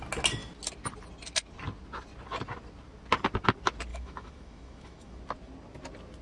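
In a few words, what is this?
parts handling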